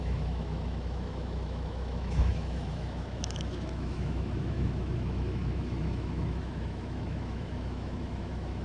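Toyota 14B 3.7-litre four-cylinder diesel idling steadily, heard from inside the cab with the air-conditioning compressor engaged and the blower running. A single thump comes about two seconds in, followed shortly by a brief high click.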